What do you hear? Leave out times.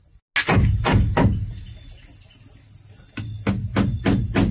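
Hammering.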